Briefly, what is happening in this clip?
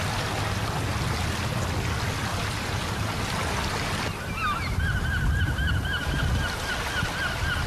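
A steady hiss with a low rumble, like outdoor water ambience.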